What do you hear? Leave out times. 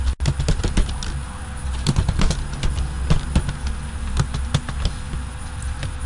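Computer keyboard being typed on: irregular key clicks, a few at a time, over a low steady hum.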